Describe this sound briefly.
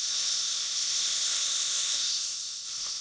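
Motorized toy train engine running flat out on plastic track.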